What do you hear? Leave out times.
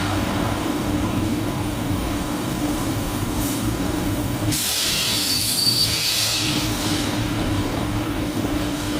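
CNC plasma cutter with a Hypertherm torch cutting steel plate: the arc hisses with a steady high-pitched whine in separate cuts.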